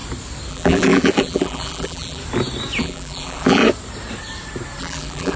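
A few brief knocks and clatters of a bowl and utensils being handled on a table, two small clusters about four seconds apart. Behind them is a faint outdoor background with a short bird chirp.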